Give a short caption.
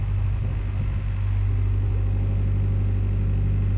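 A narrowboat's diesel engine running steadily at cruising speed, a constant low rumble with no change in pitch.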